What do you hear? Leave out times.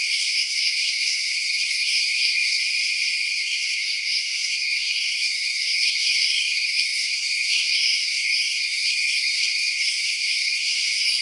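Steady chorus of night insects, crickets, chirring in several high-pitched bands.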